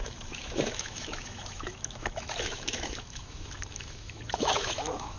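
Lake water splashing and sloshing in the shallows against a rocky shoreline, in several short bursts as a hand reaches down into the water.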